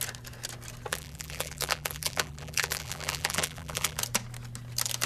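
Blue packing tape and a cardboard restraint being pulled out of an HP OfficeJet Pro 8710's plastic paper input tray by hand: a string of irregular light clicks, taps and rustles, over a low steady hum.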